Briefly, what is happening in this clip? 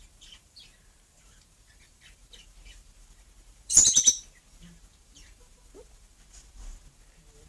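Lovebird chirping in short faint calls.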